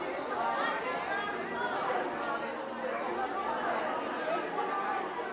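Many people talking at once: the steady, overlapping chatter of a party crowd in a large hall.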